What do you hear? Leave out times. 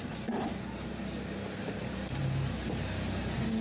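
A quick run of light clicks and taps from tools being handled at a circuit board.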